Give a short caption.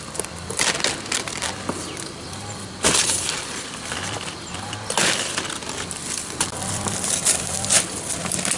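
Leafy branches rustling, with irregular snaps and sharp crackling clicks of leaves and twigs being handled.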